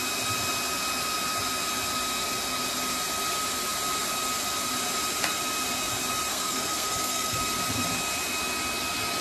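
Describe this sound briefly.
Cooling fan of a portable 300-bar PCP air compressor running steadily: a continuous whir with a thin, steady high whine.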